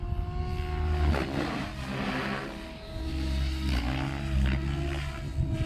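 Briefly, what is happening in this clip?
Electric flybarless 3D RC helicopter (ALZRC N-Fury T7) in flight: the rotor blades whoosh in loud surges while the motor's whine glides up and down through hard manoeuvres.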